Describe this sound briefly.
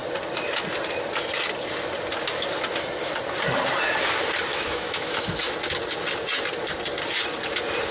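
Scattered, irregular light clicks and knocks of objects being handled and moved, faint, over a low steady hum.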